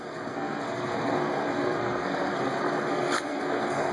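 Steady background noise of a small room, such as a fan or air handling, with one sharp click just after the start and a brief soft noise about three and a half seconds in.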